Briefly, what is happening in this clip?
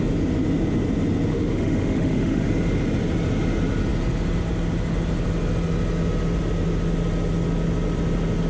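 Loud, steady cabin noise of a helicopter in flight: a deep drone from the rotor and engine, with several steady higher tones running through it.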